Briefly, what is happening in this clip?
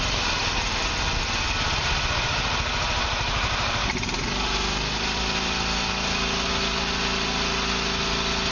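Kawasaki FB460V engine of a Scag 36-inch walk-behind mower running steadily through a custom exhaust pipe routed down to the mower deck.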